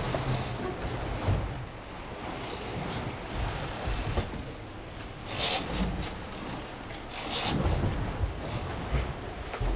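Boat engine running under rushing wind and water noise, with louder rushes about five and a half and seven and a half seconds in.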